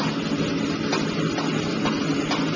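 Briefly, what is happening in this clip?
Steady rushing noise of a commercial wok range's gas burner and extraction hood.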